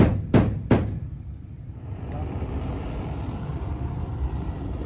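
Three sharp knocks in the first second, then, from about two seconds in, a handheld butane blowtorch burning with a steady rushing hiss that slowly grows louder.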